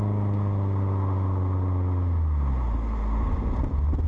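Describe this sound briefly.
Alfa Romeo Brera S 2.2's four-cylinder engine heard right at its tailpipes through a stainless steel cat-back exhaust with the centre silencer removed, while driving.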